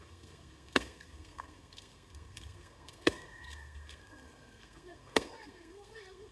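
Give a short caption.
A long-handled digging hoe swung into hard, stony ground.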